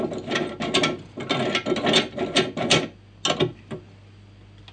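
Vise clamp on the base of a Parkside portable metal band saw being worked by hand: a quick run of rattling, ratchet-like clicks and knocks that stops a little before the end.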